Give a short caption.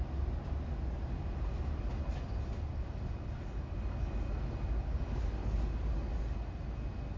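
A city bus on the move, with a steady low rumble of engine and road noise.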